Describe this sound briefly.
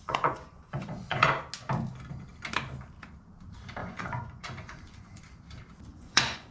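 Irregular clinks and knocks of metal bolts and hand tools being picked up, set down and handled while fitting a motorcycle crash bar.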